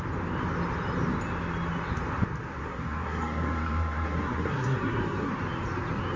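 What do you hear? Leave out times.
Outdoor ambience: a steady low rumble.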